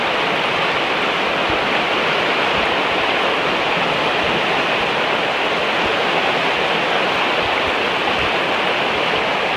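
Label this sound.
river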